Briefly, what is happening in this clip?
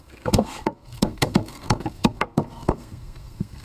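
Chopping on wood with a blade.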